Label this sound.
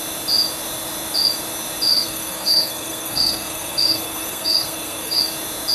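cricket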